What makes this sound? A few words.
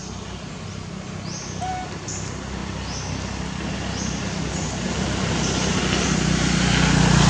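engine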